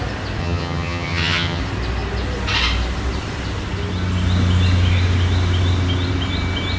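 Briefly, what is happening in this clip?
Red-vented bulbul nestlings begging with short, high chirping calls in irregular bursts.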